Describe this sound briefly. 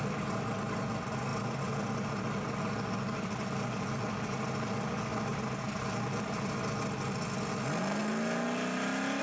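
Drag-racing Chevy S-10 pickup engines running loud and revving in three spliced clips.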